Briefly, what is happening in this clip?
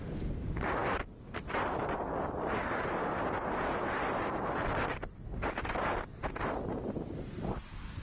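Wind buffeting the microphone of a camera carried on a moving bicycle: a loud, steady rush with a few brief dips.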